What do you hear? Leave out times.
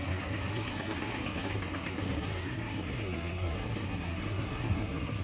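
Double-stack intermodal freight train rolling past.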